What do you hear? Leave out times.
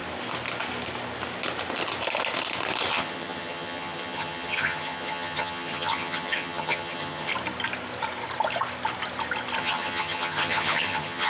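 Kitchen preparation sounds: liquid pouring and splashing into containers, with bursts of quick clicks and taps of utensils against a pot.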